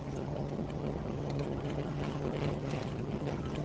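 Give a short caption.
Electric train running on the line, heard from inside the passenger car: a steady rumble of wheels on track, with a few rail-joint clicks.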